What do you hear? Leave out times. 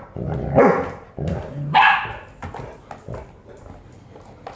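A golden retriever puppy and an adult golden retriever trading barks and growls in a playful squabble: about twenty short, sharp barks, with low growls between them.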